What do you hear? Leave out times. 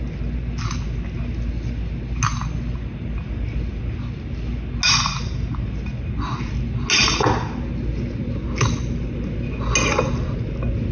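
Metal fork clinking against a ceramic bowl while a salad is mixed in it: about nine separate, irregular clinks.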